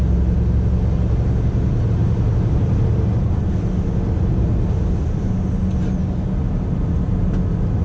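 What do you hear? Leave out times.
Scania R450 truck's 13-litre six-cylinder diesel running steadily on the road, with road noise.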